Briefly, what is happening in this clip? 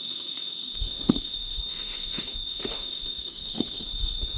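Night insects calling in one steady, unbroken high-pitched trill.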